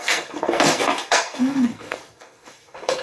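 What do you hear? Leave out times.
Cardboard box and plastic toy packaging being handled and pulled open, rustling and scraping in several bursts.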